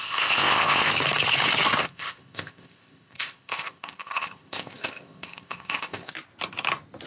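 Chunks of kiln-dried cherry burl rattling and scraping against each other and the plastic mixing cup for about two seconds as the cup is wiggled. After that come scattered light wooden clicks and knocks as more small pieces are pushed in among them.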